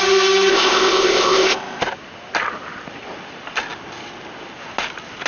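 Steady hum of a drone's propellers, which cuts off about one and a half seconds in. Then a snow shovel strikes the snow-covered haystack five times, each a short, sharp chop as snow is cleared off the hay.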